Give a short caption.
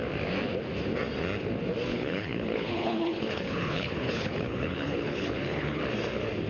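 KTM 250SX two-stroke motocross engine revving hard and dropping back again and again as the throttle is worked, heard from the rider's helmet.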